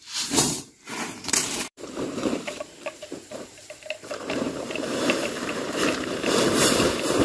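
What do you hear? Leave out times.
Dried corn kernels scooped and poured into a plastic sack, in repeated hissing, rattling rushes with short pauses between.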